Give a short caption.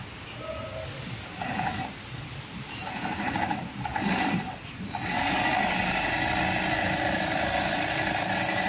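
Industrial sewing machine stitching piping cord onto the edge of a quilted panel. It runs in short start-stop bursts.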